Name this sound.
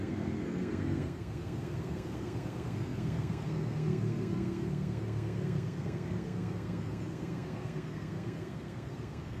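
truck engine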